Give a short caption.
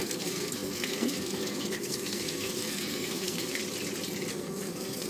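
Samsung 7.5 kg top-load washing machine with water running steadily into its tub during the wash cycle.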